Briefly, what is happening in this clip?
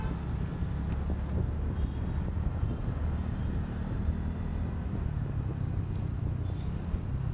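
Steady wind rumble and road noise on the microphone of a moving motorbike or scooter in city traffic.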